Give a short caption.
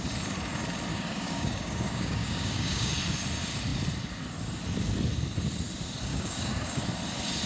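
Airbus H145 helicopter running on the ground, its twin turboshaft engines giving a steady turbine whine under the swish of the turning main rotor.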